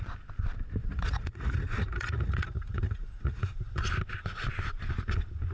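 Rumbling wind on a small action camera's microphone, with repeated sharp knocks and scrapes as the camera is gripped and moved by hand.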